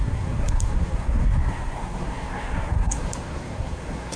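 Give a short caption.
Light, sharp clicks from turning the Sofirn SD05 diving flashlight's rotary mode-selector ring between positions. There are about seven clicks, irregularly spaced, some in quick pairs.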